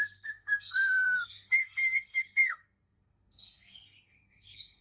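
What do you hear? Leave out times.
Cockatiel singing.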